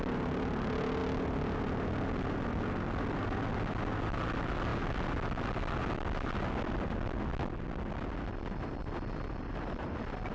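Yamaha sport motorcycle riding at road speed, with loud rushing wind on the bike-mounted microphone over the engine. The sound eases slightly near the end, then cuts off suddenly.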